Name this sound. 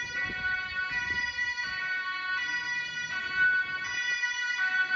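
siren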